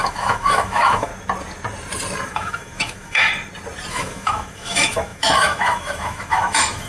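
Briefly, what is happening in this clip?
A metal spoon stirring and scraping in a cooking pot, in several bouts, with a few sharp knocks of the spoon against the pot.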